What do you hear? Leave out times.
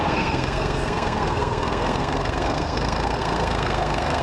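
Go-kart's small petrol engine running hard under the driver, its pitch climbing and dropping again and again as the kart speeds up and slows down around the track.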